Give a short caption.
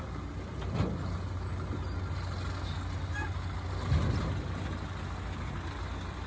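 Diesel engines of a JCB 3DX backhoe loader and a tipper lorry running steadily at work.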